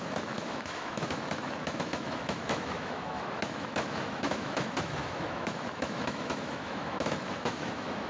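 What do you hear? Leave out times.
A dense fireworks barrage.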